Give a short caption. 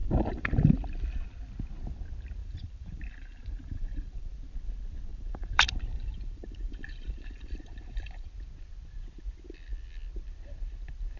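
Underwater sound picked up by a diver's camera.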